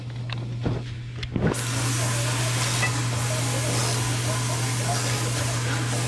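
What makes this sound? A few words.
hiss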